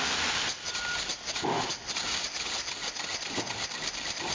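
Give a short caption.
Homemade single-cylinder compressed-air engine running fast, its valves exhausting air in a quick, even chuffing rhythm.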